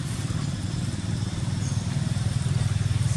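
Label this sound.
engine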